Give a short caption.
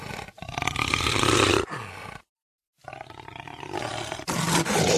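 Jaguar roars and growls, a series of separate loud calls of varying length that stop abruptly between one and the next.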